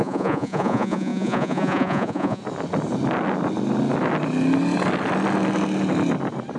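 Four-wheel-drive truck engine revving hard under load while pulling a stuck truck out of the mud. The engine climbs in several rising surges over rough, dense noise, then eases off about six seconds in.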